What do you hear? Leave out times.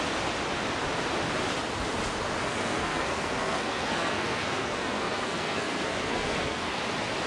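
Storm-driven lake waves breaking on the shore in a strong gale: a steady, unbroken rush of surf and wind.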